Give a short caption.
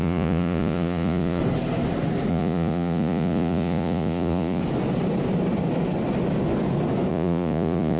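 Electric commuter train, with steady running noise and traction-motor whine.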